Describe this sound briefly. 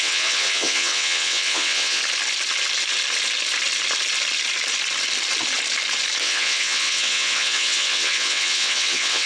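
Unfloured chicken wings frying in hot oil in a deep pot: a steady, crackling sizzle. A few sharp clicks sound over it.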